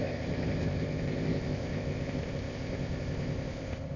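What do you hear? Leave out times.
JCB 3DX backhoe loader's diesel engine running steadily while the backhoe digs.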